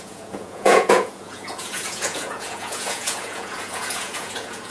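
Two sharp knocks about a second in, then soft splashing and dripping of water as a cleaning cloth is worked in a container of cleaning water.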